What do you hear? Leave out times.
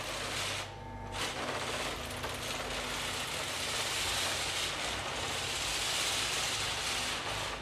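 Underground oil shale mining machinery running: a loud, steady mechanical noise made of a low drone under a dense hiss.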